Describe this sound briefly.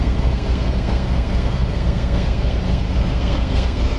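Diesel engine of a single-drum road roller working close by while it compacts fresh asphalt. It makes a loud, steady low drone.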